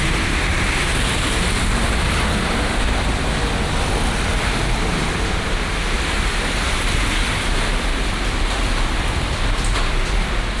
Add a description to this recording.
Walking in the alley, Old shopping street, Traffic sound, raindrop sound